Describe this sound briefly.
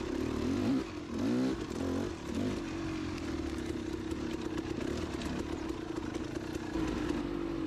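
Dual-sport dirt bike engine running under way, its pitch rising and falling again and again as the throttle is worked on and off, with clattering along the way.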